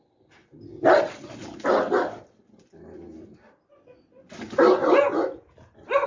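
Large dogs barking in loud bursts, ending in a quick run of about four barks.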